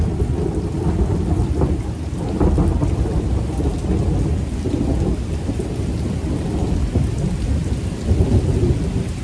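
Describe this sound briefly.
Heavy rain falling steadily.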